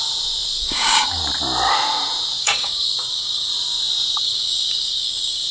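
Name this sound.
insects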